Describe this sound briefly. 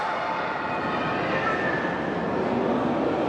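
Steady hum and whir of electric lifting jacks raising a railcar body off its bogies, over the murmur of a crowd.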